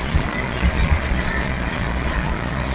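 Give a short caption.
A large flock of flamingos calling together: a dense, steady chorus of goose-like honking and chatter, over a low rumble.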